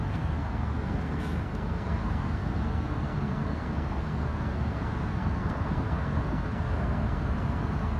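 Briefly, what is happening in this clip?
Steady road traffic noise: a continuous rumble and hiss of cars passing on the surrounding roads.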